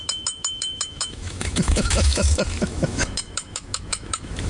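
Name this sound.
spoon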